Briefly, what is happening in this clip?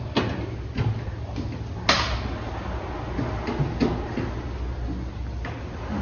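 Scattered sharp knocks and clacks of workshop activity.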